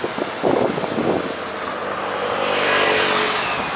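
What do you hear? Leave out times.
Road traffic: a motor vehicle passes by, its engine hum and tyre noise swelling and dropping in pitch as it goes.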